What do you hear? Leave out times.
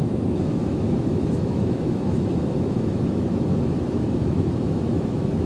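Steady cabin noise inside an Airbus A320-family jet airliner in flight: the low, even drone of the turbofan engines and the airflow over the fuselage, unchanging throughout.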